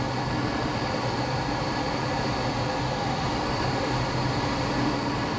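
Light aircraft's piston engine and propeller droning steadily, heard from inside the cockpit in level flight.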